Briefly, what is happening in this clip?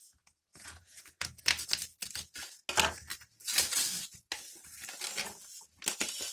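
A cardboard postal mailer being torn open by hand: irregular bursts of tearing, rustling and crinkling of the packaging, with short pauses between.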